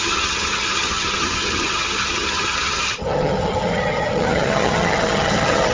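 Chicken pieces sizzling with a steady hiss in a pot on an induction hob. About three seconds in, the sound cuts abruptly to a duller noise with a steady hum.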